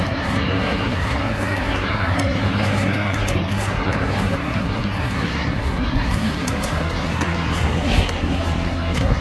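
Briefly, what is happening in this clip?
Steady low engine hum of distant vehicle traffic, with a few faint steady tones in it.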